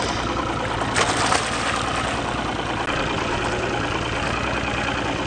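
Boat engine idling steadily, with a brief splash about a second in as a diver slips off the side into the water.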